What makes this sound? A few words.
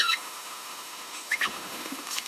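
frying food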